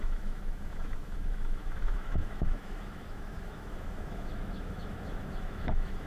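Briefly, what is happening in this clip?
Aprilia SR 125 scooter being ridden over a rough road: a steady low rumble of its single-cylinder engine and road noise, broken by several sharp knocks and rattles as it goes over bumps.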